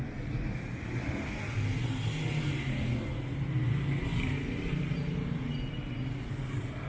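City street traffic, with a motor vehicle passing close by and growing louder toward the middle before fading again.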